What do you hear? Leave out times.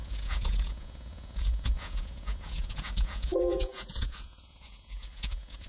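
Computer keyboard typing.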